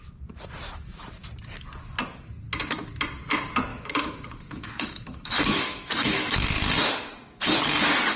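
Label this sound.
impact wrench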